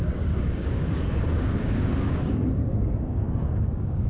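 Road vehicle passing close by, its noise swelling about a second in and dying away after about three seconds, over a steady low rumble.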